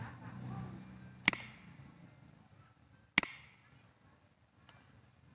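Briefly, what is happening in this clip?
Computer mouse clicking.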